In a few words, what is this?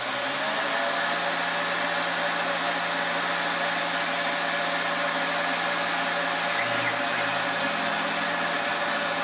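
CNC mill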